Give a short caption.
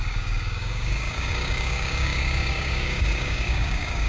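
Suzuki 250 training motorcycle's engine running at low speed.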